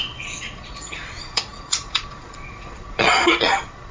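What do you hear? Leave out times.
Air pistol firing a dart.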